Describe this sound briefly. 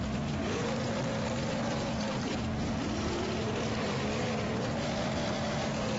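Harsh noise (gorenoise): a loud, constant wall of distorted noise over a steady low hum, with wavering tones sweeping up and down through it.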